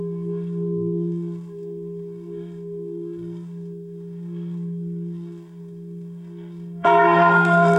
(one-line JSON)
{"title": "Rue du Ctr de l'Église, Lederzeele, France - Lederzeele - carillon automatisé et volée", "date": "2020-06-30 12:00:00", "description": "Lederzeele - carillon automatisé et volée\n12h", "latitude": "50.82", "longitude": "2.30", "altitude": "30", "timezone": "Europe/Paris"}